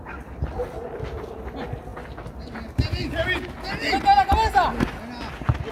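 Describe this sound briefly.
Players' voices calling and shouting across an outdoor football pitch, in two spells, with a few sharp thuds of a football being kicked.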